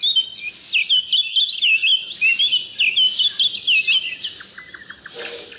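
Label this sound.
bird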